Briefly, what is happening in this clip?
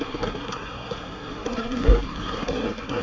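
Dirt bike engine revving up and down in short throttle bursts, its pitch constantly rising and falling as the bike works over a rough trail. Several sharp knocks and some clatter come from the bike striking the uneven ground.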